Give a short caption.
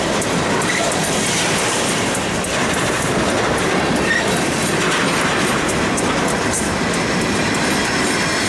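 Empty covered grain hopper cars rolling past close by: a steady rumble and clatter of steel wheels over the rails.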